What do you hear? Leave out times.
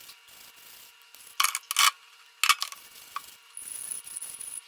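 Irregular sharp metal clinks and knocks from handling the cast iron parts of a vintage Stanley No. 3 bench plane.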